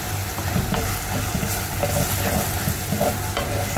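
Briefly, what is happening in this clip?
Chopped onions, garlic, ginger and green chillies sizzling in oil in an earthenware clay pot as they are sautéed until soft, stirred with a wooden spatula that knocks against the pot a few times.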